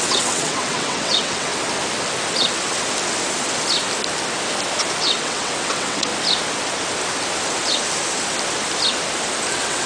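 A bird repeating a short, high, slightly falling chirp about once every second, over a steady faint hiss, with a couple of faint clicks.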